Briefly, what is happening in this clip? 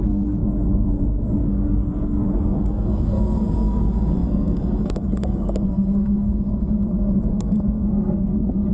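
Steady low rumble and hum of a bike ride at cruising speed, heard on the bike-mounted camera, with a few faint ticks.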